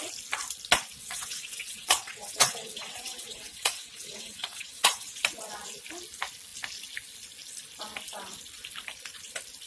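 Chorizo frying in oil in a nonstick skillet: a steady sizzle, with frequent sharp clicks as a metal spoon stirs the meat against the pan.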